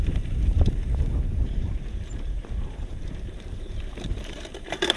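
Wind buffeting the microphone and a mountain bike rattling over a rough trail while riding: a loud low rumble with scattered clicks and knocks, and a louder burst of rattling about five seconds in.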